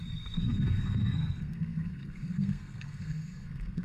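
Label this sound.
scuba bubbles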